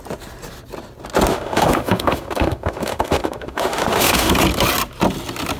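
Cardboard window box of a Funko Pop 3-pack being handled and opened: a couple of sharp knocks about one to one and a half seconds in, then scraping and rustling of cardboard and plastic packaging around three and a half to four and a half seconds in.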